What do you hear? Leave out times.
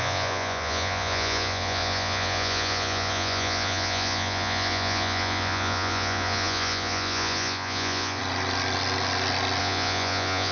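PistenBully snowcat's diesel engine running as the machine works the snow.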